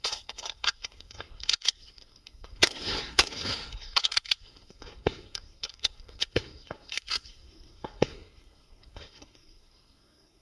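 Magazine-fed shotgun firing many shots in quick strings, several a second, with short pauses between strings; the shots stop about eight and a half seconds in.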